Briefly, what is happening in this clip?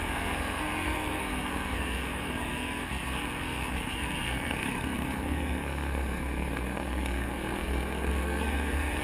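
Dirt bike engine running under way, heard from on board, its note rising and falling with the throttle.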